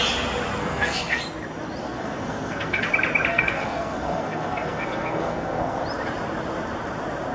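Yellow-vented bulbuls calling over steady background noise: a few short high notes, then a fast trill about two and a half seconds in, followed by a few single notes.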